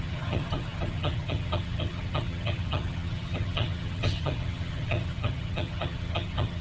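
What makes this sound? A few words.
ticking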